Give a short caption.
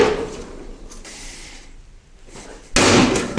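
Acrylic glass sheet being cut to size, heard as two sudden loud cracking bursts.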